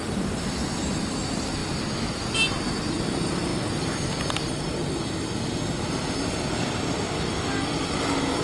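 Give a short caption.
An Airbus A320-216's CFM56 jet engines at takeoff thrust during the takeoff roll.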